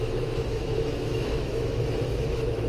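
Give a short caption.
Hand file rasping in short repeated strokes on the wenge body of a wooden smoothing plane clamped in a vise.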